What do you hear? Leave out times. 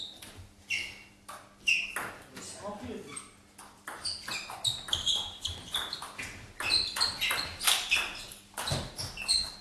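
Table tennis rally: the celluloid ball ticking sharply off the table and the rubber-faced paddles in quick runs of hits, with short breaks between points.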